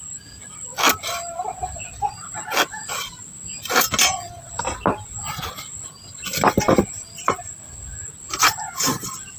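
Irregular light taps and knocks of a steel try square and ruler being set down and shifted on a wooden board while it is marked out. A faint, steady, high-pitched whine runs under them.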